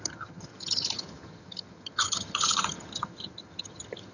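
People biting into and chewing crisp, pan-charred quesadillas, with bursts of crunching about a second in and again around two to three seconds in. A sharp click right at the start is the loudest sound.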